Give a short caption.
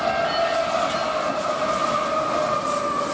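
BNSF freight train on the main line: a steady train rumble with a held ringing tone.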